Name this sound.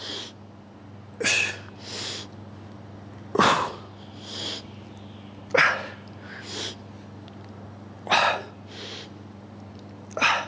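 breathing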